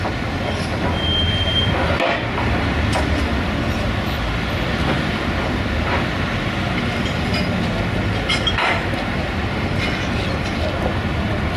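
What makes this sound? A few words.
metal clanks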